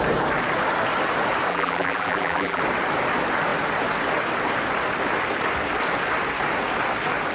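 Audience applause: a steady, dense patter of many hands clapping.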